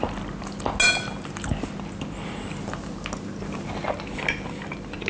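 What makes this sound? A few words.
cutlery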